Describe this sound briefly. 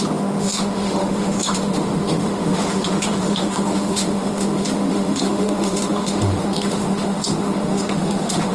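Two people eating roast chicken by hand: scattered short wet clicks and smacks of chewing and of fingers tearing the meat, over a steady low background hum.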